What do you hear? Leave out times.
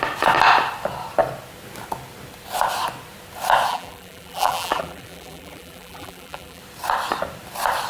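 Kitchen knife slicing a peeled apple into thin wedges on a wooden cutting board: a dozen or so separate short cuts, each ending in a knock of the blade on the board.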